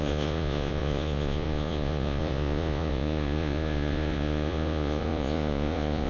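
Dune buggy engine running steadily while driving over sand, loud and buffeted by rushing air on the microphone.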